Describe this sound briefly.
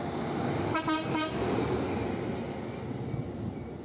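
Road traffic: a tour bus and trucks driving past one after another, each engine growing louder as it approaches and falling away as it passes.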